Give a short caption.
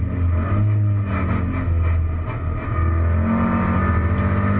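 Racing car engine heard from inside the cockpit at race speed, its pitch climbing through the gears with short breaks at each gear change and falling away several times as it slows.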